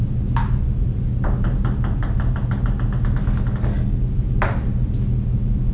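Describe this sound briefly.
Table tennis ball clicks.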